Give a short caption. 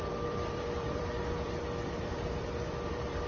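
Pacific National diesel locomotive idling.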